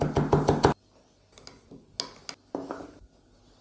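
Kitchen knife rapidly chopping fresh parsley on a wooden cutting board: a quick run of sharp knocks in the first second, followed by a few softer, scattered knocks.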